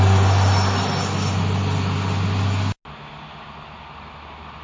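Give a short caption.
A diesel railcar drawing near.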